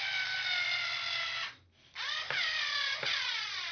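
Small electric screwdriver driving a short screw into a wooden canvas stretcher bar to fix a D-ring: the motor whines with a slowly sagging pitch, stops a little before halfway, then gives two short bursts, each falling in pitch, as the screw is run in.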